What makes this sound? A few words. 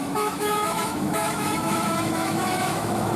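bus horn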